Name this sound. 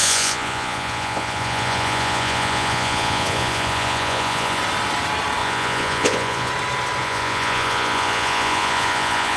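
disc sander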